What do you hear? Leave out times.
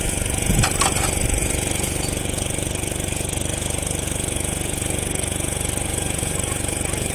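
Metal cups and a metal tray being rinsed and scrubbed by hand.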